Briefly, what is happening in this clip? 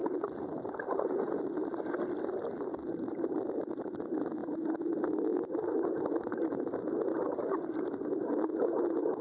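Churning river whitewater heard muffled from inside a waterproof camera housing that is mostly underwater: a steady, loud low rushing.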